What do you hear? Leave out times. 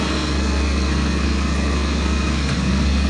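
Sicar 3200 B sliding-table panel saw running with no wood being cut: its electric motor, belt drive and blade spin with an even, steady hum.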